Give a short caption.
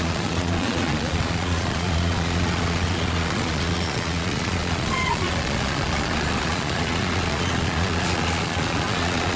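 Roadside traffic: engines of passing motorbikes and trucks running steadily.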